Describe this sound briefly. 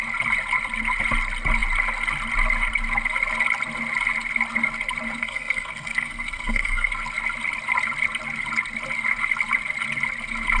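Water rushing and gurgling along the hull of a Solo sailing dinghy under sail, heard from a camera mounted on the boat, with irregular low gusts of wind buffeting the microphone.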